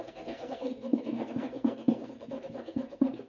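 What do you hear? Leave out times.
Fonix felt-tip markers scribbling fast back and forth on paper over a plastic board, a dense run of quick scratchy strokes.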